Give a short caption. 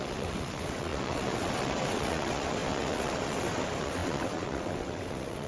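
Ocean surf breaking and washing in the shallows, a steady wash of water.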